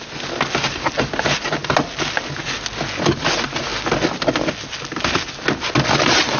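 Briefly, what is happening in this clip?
Hands working at a car's manual gear lever and centre console: scattered clicks, knocks and rustling as the locating pins are pulled out and the shift boot and plastic trim are fitted back in place.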